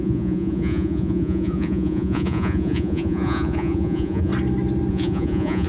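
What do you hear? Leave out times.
Steady drone and hum of a Saab 340B's General Electric CT7 turboprop engines heard inside the cabin during engine start.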